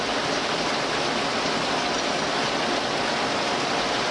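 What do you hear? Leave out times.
Six-spindle Cone automatic lathe running through its cutting cycle.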